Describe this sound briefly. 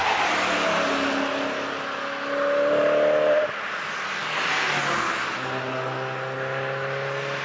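Several cars drive past close by at speed, one after another.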